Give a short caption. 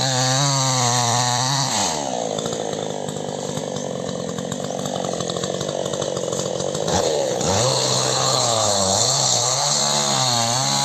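Two-stroke chainsaw running, its engine note wavering up and down as it is revved.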